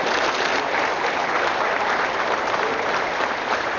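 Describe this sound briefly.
Large audience applauding steadily, dense clapping that keeps going without a break.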